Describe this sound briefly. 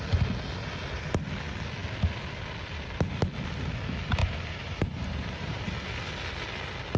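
Aerial firework shells bursting.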